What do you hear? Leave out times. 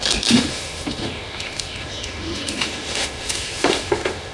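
Packing tape on a large cardboard box being slit with a blade and the top flaps pulled open.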